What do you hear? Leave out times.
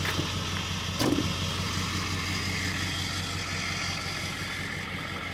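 2002 Ford F-350 Super Duty's 7.3-litre Powerstroke turbo-diesel V8 idling steadily.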